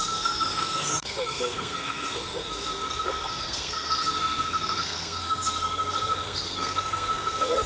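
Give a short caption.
Tropical forest ambience of insects and birds.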